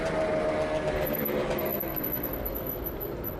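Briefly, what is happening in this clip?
City street traffic: a steady rumble of cars and trucks driving past.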